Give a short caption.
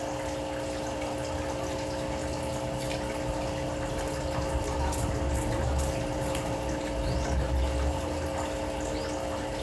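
Steady hum of a small motor with a few held tones under a faint hiss.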